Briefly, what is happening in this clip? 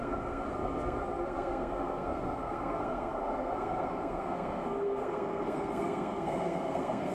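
Tokyu electric commuter train running at the station platform: a steady loud rumble of wheels and traction motors.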